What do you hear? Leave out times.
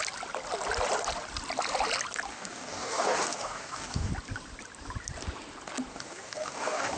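Kayak paddling: the paddle blades swish through the water in irregular strokes, with a few sharp knocks of the paddle against the plastic hull, and insects buzzing around the microphone at times.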